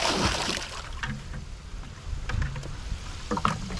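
Water pouring out of a plastic bucket into shallow pond water: a rushing splash in the first second, then smaller splashes and trickles as the bucket keeps tipping.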